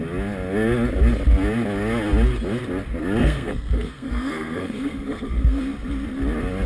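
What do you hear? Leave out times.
KTM 200 XC-W single-cylinder two-stroke dirt bike engine revving up and down as it is ridden hard over a rough dirt track. Repeated dull thumps come through as the bike hits bumps.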